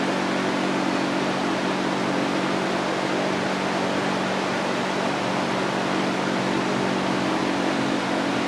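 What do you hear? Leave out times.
Steady mechanical whir with a rush of air and a low hum that holds level throughout, like a running fan or blower.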